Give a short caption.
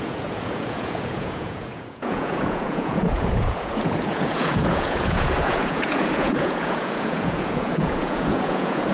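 Fast river water rushing and churning through a shallow rocky chute around a kayak, with wind buffeting the microphone.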